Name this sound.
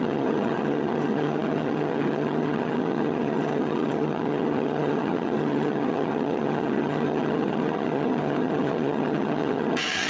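angle grinder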